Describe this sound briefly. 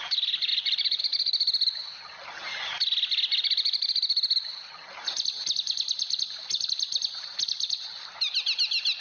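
Small songbirds singing a fast, harsh medley.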